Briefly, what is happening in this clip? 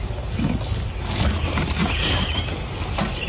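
Scattered small clicks and rubbing as rubber vacuum hoses are worked by hand back onto plastic fittings, over a low steady hum.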